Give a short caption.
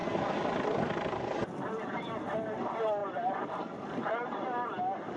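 Helicopter rotor and engine noise, steady and loud, as the helicopter flies low overhead, with voices audible under it.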